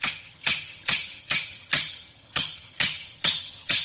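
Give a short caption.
A hand tool striking repeatedly: a few single knocks.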